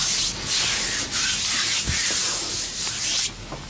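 Hands rubbing and stroking bare skin during a leg and foot massage: a run of swishing strokes about half a second apart that grow fainter after about three and a half seconds, with one short low thump about two seconds in.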